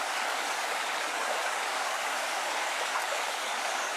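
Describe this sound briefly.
Steady rushing of running water, like a stream, playing as a background sound track.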